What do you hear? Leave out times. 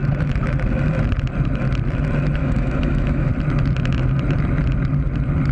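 Wind rushing over a bike-mounted action camera's microphone at racing speed, a loud, steady rumble, mixed with tyre and road noise and frequent small clicks and rattles from the bicycle.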